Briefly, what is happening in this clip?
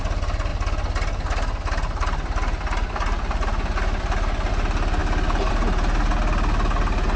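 Diesel tractor engine running with a heavy low rumble, its loudness easing off and picking up again as the tractor moves.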